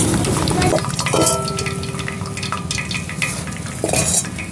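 Whey draining from freshly curdled chhena through a cotton cloth into a steel pot, faint dripping and trickling with small clicks. About one and a half seconds in, a light knock on steel rings briefly.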